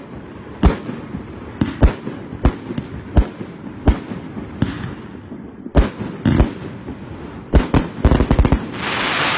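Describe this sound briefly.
A 138-shot firework cake of mixed 1.2- and 2-inch tubes firing.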